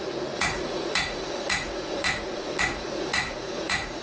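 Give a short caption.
Hand hammer striking red-hot steel on an anvil while a drawknife blade is forged.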